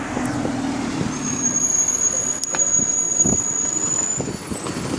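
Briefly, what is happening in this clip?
Single-deck bus pulling in and stopping, its engine running low and steady.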